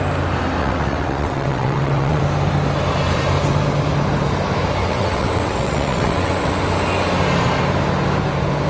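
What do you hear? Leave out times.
Komatsu PC410LC excavator's diesel engine running steadily while its hydraulic boom, stick and bucket are worked, with a thin high whine that wavers slightly in pitch.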